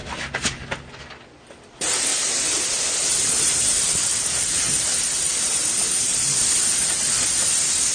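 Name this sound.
paint sprayer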